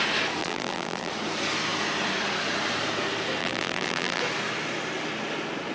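Steady rain falling on a wet porch floor and lawn. A short louder hiss comes just after the start, and the hiss swells louder for a few seconds from about one and a half seconds in before easing back.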